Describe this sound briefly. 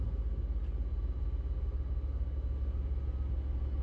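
Caterpillar AP655F asphalt paver's diesel engine running steadily, a deep constant drone.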